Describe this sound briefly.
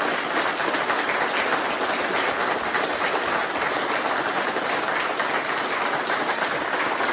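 Crowd of people applauding, a dense, steady clapping that keeps going without a break.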